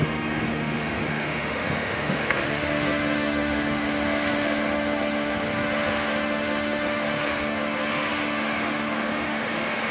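Boeing 737-800 jet engines running at low thrust as the airliner taxis and lines up on the runway: a steady jet whine over a low hum.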